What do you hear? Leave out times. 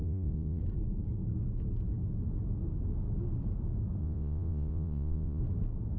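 Steady low rumble of tyre and engine noise inside a moving car's cabin, with a few faint clicks.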